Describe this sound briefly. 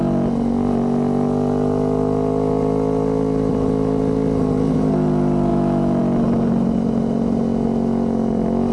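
Honda VFR800 Interceptor's V4 engine through a Two Brothers Racing aftermarket exhaust, running under load while ridden.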